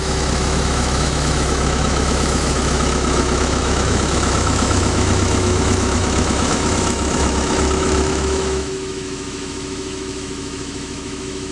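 Same Iron 110 tractor's diesel engine running steadily as it pulls a Joskin Modulo 2 slurry tanker across the field while spreading slurry. The sound drops suddenly to a quieter level about eight and a half seconds in as the tractor is heard from behind, moving away.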